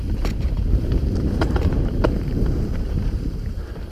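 Mountain bike running fast down a dirt forest trail: a steady low rush of wind on the microphone and tyre rumble, with a few sharp knocks and rattles of the bike over bumps in the first couple of seconds.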